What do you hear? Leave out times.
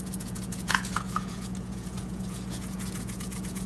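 Shaker bottle of dried Italian seasoning shaken over an open zip-top bag of flour.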